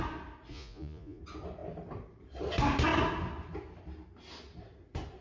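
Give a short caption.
Boxing gloves punching a hanging heavy bag.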